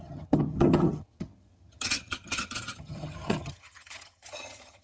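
Rustling, crinkling and knocking of things being handled and set out on a table. There is a heavy knock or thud about half a second in, then a quick run of sharp crinkly strokes around two to three and a half seconds in.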